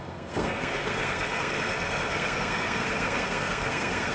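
Starter motor cranking the Case 1570's six-cylinder diesel without it firing, to prime the new turbocharger with oil. The starter engages with a clunk about half a second in, cranks steadily for about four seconds, then stops.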